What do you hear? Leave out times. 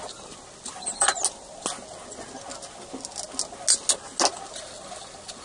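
Small clicks, taps and rustles of hands working leather pieces and loose metal rivets on a wooden workbench, scattered and irregular.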